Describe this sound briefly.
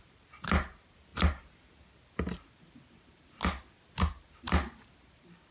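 Fingers poking and pressing into glossy clear glue-based slime in a plastic tub, giving a string of sharp sticky pops and clicks at irregular intervals, about eight louder ones and a few faint ones.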